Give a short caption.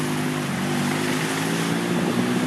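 Traffic noise from a moving vehicle.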